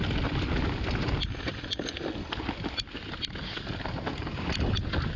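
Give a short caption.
Wind buffeting a chest-mounted GoPro's microphone as a mountain bike rolls down a leaf-covered, rocky trail, with frequent sharp clicks and rattles from the bike over rough ground.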